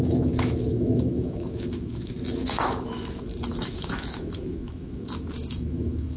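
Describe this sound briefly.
Hands handling costume jewelry: beaded necklaces and chains rustling and clicking against each other, with a few sharper clicks scattered through, over a steady low hum.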